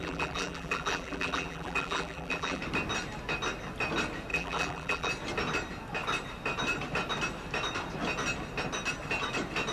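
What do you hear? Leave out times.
Hand-cranked geared mast windlass on a Thames sailing barge, its pawl clicking over the ratchet in a steady run as the mast is wound up on the wire rope.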